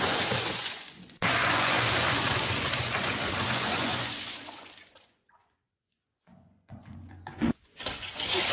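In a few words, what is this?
gravel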